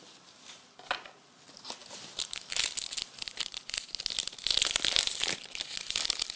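Foil wrapper of a One Piece Card Game Paramount War booster pack crinkling and tearing as it is opened by hand, starting about one and a half seconds in and loudest near the middle.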